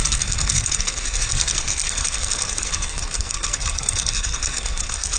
spining sculptures on a display of a thrift shop in Sougia (sony d50)